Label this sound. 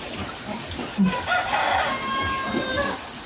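rooster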